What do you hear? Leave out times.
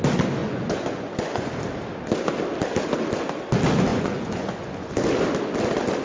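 Festival firecrackers going off in a rapid, continuous string: a dense crackle of bangs.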